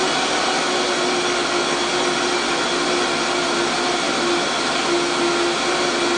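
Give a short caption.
Countertop blender puréeing thick carrot-top hummus in two runs.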